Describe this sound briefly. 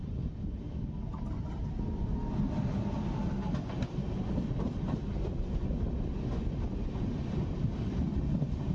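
Wheel clatter and rushing air at the open door of a moving express train, while another train's coaches pass close by on the adjacent track.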